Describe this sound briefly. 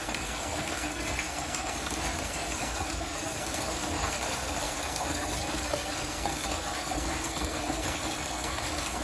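A small shrine waterfall: a thin stream of water pouring from a wooden spout and splashing onto rocks and into the pool below.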